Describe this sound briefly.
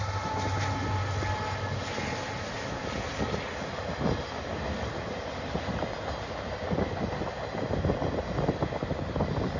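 Double-stack intermodal freight train passing at speed.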